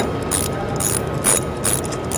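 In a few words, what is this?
ratchet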